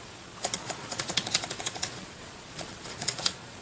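Laptop keyboard keys pressed in quick runs: a rapid flurry of key taps starting about half a second in, then a shorter burst about three seconds in.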